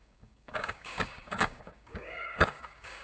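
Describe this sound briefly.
Nerf dart blasters being primed and fired: a string of sharp, irregular clacks and thunks.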